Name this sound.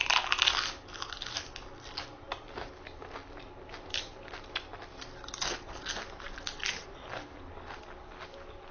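eating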